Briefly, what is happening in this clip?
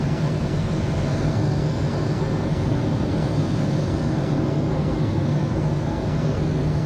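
Steady drone of a tow plane's engine with rushing airflow, heard from inside a glider's cockpit while it is towed aloft; a low hum holds unchanged throughout.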